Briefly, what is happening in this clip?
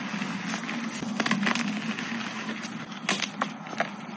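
Blocks of dyed gym chalk crunching and crumbling as they are squeezed and broken apart in bare hands: a dense run of small crackles and crunches.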